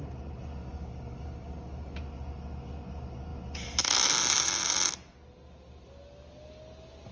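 An electric welder tacking a heim joint onto a steering shaft with one spot weld: a single crackling burst of the arc about three seconds in, lasting about a second and a half and cutting off sharply. It is a tack to fix the joint's position, not a finished weld.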